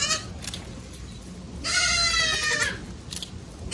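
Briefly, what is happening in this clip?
Young goats bleating.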